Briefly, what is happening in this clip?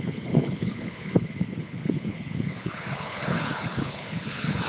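F-15 fighter jet's twin turbofan engines on landing approach.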